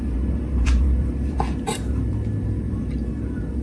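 Kitchen knife slicing tomatoes on a wooden cutting board: a few light, sharp taps of the blade on the board, over a steady low hum.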